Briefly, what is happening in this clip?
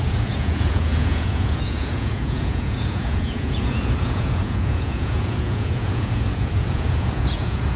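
Steady low rumble of a distant Airbus A320neo jet airliner on approach, with a few short high chirps now and then.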